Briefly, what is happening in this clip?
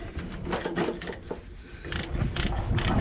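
A ratchet chain binder being cranked on a trailer's tie-down chain.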